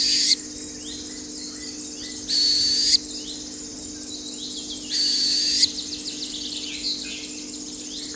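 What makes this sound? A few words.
owl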